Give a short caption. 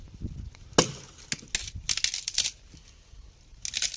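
Dry dead branches snapping and twigs crackling as brushwood is broken up and pulled apart by hand and hatchet.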